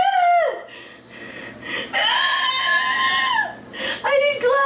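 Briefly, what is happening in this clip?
A woman squealing and shrieking in disgust and fright at a live cockroach, with nervous giggles.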